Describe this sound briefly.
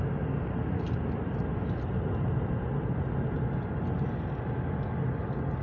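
Steady road and engine noise of a car driving, heard from inside the cabin, with a low rumble.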